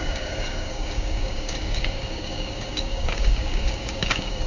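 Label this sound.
water splash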